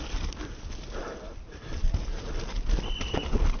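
Mountain bike descending a muddy trail: the tyres running through wet mud and the bike rattling over roots, with a low rumble and scattered clicks. About three seconds in, a brief steady high-pitched whistle sounds.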